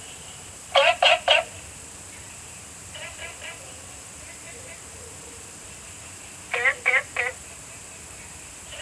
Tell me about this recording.
Frogs chirping, Small ecological pool, Zoom H2n MS+XY